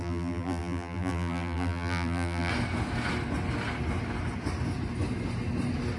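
Norfolk Southern intermodal freight train's well cars rolling past, a steady low rumble of steel wheels on the rails.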